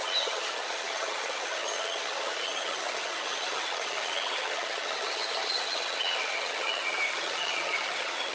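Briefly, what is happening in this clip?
Small forest stream rushing steadily over rocks, thin-sounding with its low end filtered out.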